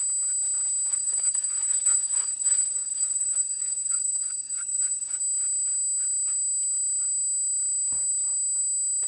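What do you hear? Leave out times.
A loud, steady high-pitched squeal, one unbroken tone with fainter steady tones above and below it, over a faint crackle. It is a stray tone in the trail-camera recording whose origin the owner does not know.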